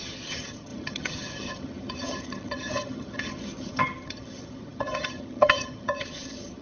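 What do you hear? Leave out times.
Silicone spatula scraping cooked grated beetroot out of a nonstick frying pan, with a few sharp knocks that ring briefly.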